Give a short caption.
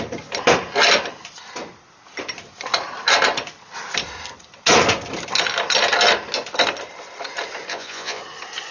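Pipe wrench working the threaded fitting of a boiler's gas valve: irregular metallic clicks, clanks and scraping as the wrench grips, turns and is reset on the fitting.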